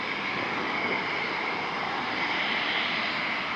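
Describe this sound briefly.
F/A-18 Hornet's twin jet engines running on the runway, a roar with several high whines.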